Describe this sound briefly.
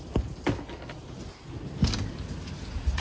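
Steady rain, with a few sharp knocks from a glass storm door and its latch being handled.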